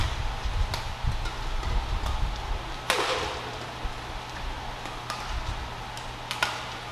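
Badminton rally: racket strings striking the shuttlecock in sharp cracks, several in quick succession, the loudest about three seconds in, then a pause and one more near the end. Low thuds of players' feet on the court run through the first half, over a steady low hum.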